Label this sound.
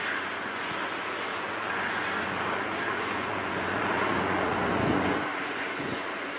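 jet engine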